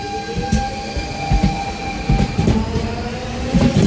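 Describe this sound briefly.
DSB S-tog electric train (SA class) pulling away: its traction motors give a whine of several tones that rises steadily in pitch as it gathers speed.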